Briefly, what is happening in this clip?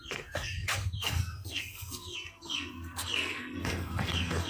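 Birds chirping, many short calls one after another, over a low rumble with a few sharp clicks.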